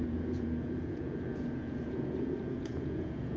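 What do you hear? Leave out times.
Steady low rumble of a distant engine.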